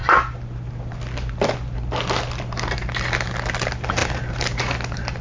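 Clear plastic kit bags crinkling and crackling as molded plastic model parts are pulled out of them, in irregular rustles with a sharp crackle about a third of a second in.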